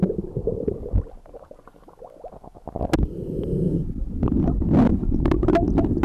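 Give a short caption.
Muffled underwater sound picked up by a camera in a waterproof housing as it is moved beneath a boat: rumbling water movement with scattered clicks and knocks.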